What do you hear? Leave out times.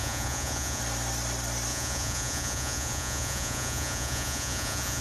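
CNC plasma torch cutting steel plate: a loud, steady hiss from the cutting arc and its air jet over a constant low machine hum.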